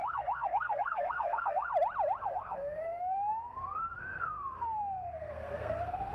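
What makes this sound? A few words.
siren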